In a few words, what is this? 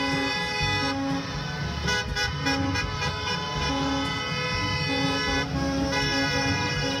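vehicle horn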